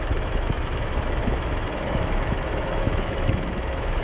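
Fendt RoGator self-propelled sprayer running through a ripe canola field while spraying: steady engine noise under a constant rushing hiss, with irregular low thumps.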